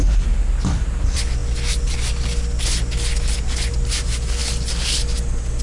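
Gloved fingers mixing dry curry spice powder in a stainless steel bowl: a quick run of soft, scratchy rustles, thickest in the middle, over a steady low hum.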